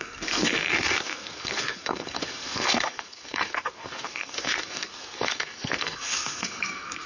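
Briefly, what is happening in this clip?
Footsteps through brush and over loose rock, with irregular sharp clicks and knocks of stones and carried gear clinking.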